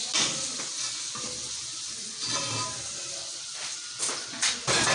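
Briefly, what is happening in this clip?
Tadka of hot oil and fried cumin seeds sizzling as it is tipped from a tawa into a pot of kadhi.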